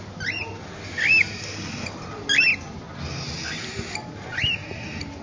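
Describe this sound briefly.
Cockatiels calling.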